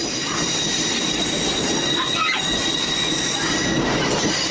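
Steel wheels of a moving open-air flatcar running over old jointed rail, with a steady high-pitched wheel squeal over the rumble.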